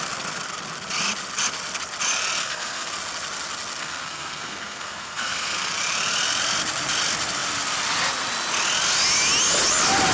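Onboard sound of a radio-controlled car driving fast: a steady rushing noise with thin motor whines that rise and fall as it speeds up and slows. It gets louder about nine seconds in.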